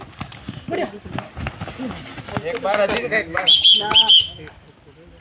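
Players shouting and feet stamping and scuffling on a dirt kabaddi court during a raid and tackle. There is a burst of loud, high-pitched shouts about three and a half seconds in, then a brief lull near the end.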